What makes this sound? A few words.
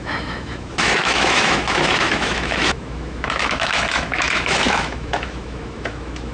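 plastic bag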